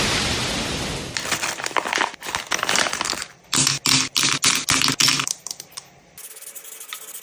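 Close-up handling of plastic toys and marker pens: a plastic bag crinkles, then a quick run of sharp plastic clicks and taps about halfway through, then only faint scratching while a marker is drawn across paper.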